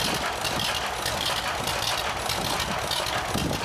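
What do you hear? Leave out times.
1935 John Deere Model B tractor's two-cylinder engine running steadily, with rapid, even firing beats.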